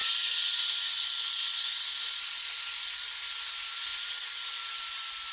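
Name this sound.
angle grinder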